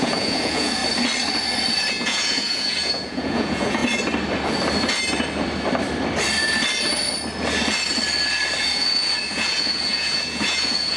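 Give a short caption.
Rajdhani Express coaches rolling past at close range, their wheels squealing in several steady high tones that fade and return, over the continuous rumble of wheels on the rails with occasional clacks.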